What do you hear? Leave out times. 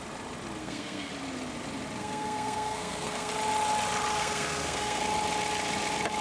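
Ford Focus 2.0-litre Zetec four-cylinder engine idling under the open hood.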